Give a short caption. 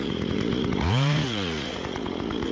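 Stihl 193 two-stroke chainsaw blipped up and down several times.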